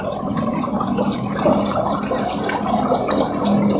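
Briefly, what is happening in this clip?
Water splashing and trickling.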